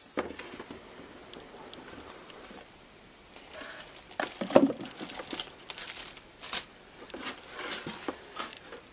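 A small cardboard box being opened and handled, with the lid sliding off, light taps and knocks, and a plastic bag crinkling.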